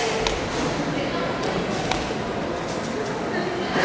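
A few sharp snaps and soft thuds from taekwondo uniforms and bare feet on foam mats during a poomsae form, over the steady murmur of a large sports hall.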